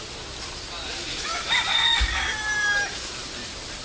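Rooster crowing once, a call of about a second and a half that ends on a long held note, over outdoor street ambience. A brief low thump sounds midway through the crow.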